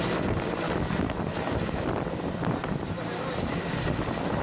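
Erickson S-64 Air-Crane twin-turbine helicopter flying low overhead, its rotors and engines running loud and steady, with a thin high steady whine on top.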